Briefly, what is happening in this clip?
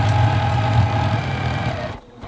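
Juki TL2000Qi sewing machine running at a steady speed, stitching binding through a quilted, foam-lined bag.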